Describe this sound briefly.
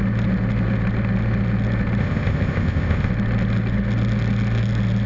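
John Deere D140 lawn tractor engine running steadily under load while its front-mounted snow blower throws snow, a loud, unbroken mechanical drone with a strong low hum.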